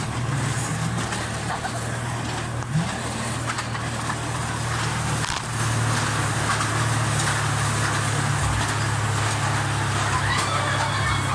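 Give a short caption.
Steady low mechanical drone of the carnival horror train ride running, with a noisy rumble over it.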